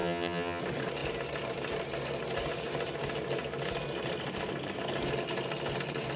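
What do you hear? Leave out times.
Benchtop drill press motor running steadily, its bit drilling holes through stacked plywood pieces.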